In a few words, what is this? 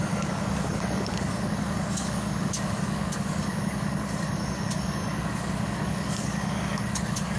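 diesel locomotive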